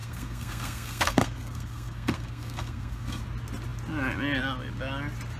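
Small objects being handled and sorted, with two sharp clicks or knocks about a second in and again a second later, over a steady low hum. A few words are murmured near the end.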